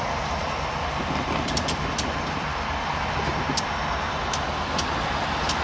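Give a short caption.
Diesel-electric locomotive engines running steadily.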